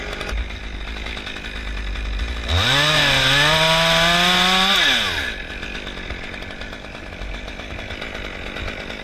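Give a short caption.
Small two-stroke top-handle chainsaw revved to full throttle in four bursts, the third of them short, dropping back to idle between them.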